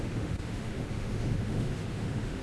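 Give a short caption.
Thunderstorm ambience.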